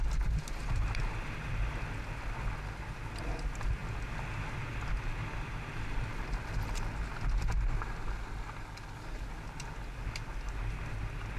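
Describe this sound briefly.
Fat-tyre mountain bike rolling fast down a dirt forest trail, with a steady rumble of wind on the microphone and tyres on dirt and rattle from the bike.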